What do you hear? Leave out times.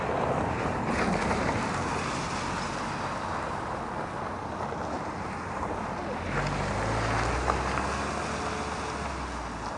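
Steady outdoor wind noise during a thunderstorm.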